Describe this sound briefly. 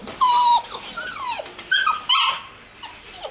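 Yellow Labrador Retriever puppies whining and yipping, short high gliding calls from several pups.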